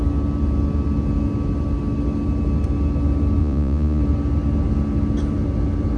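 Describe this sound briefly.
Cabin noise of an Airbus A320-214 in flight heard at a window seat over the wing: the steady drone of its CFM56 turbofan engines and rushing air, a deep rumble with a few steady humming tones over it.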